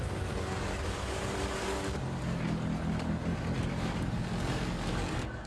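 Polaris RZR Pro R side-by-side's four-cylinder engine running under way on pavement, heard from inside the open cab with wind and road noise; the engine note drops to a lower pitch about one and a half seconds in.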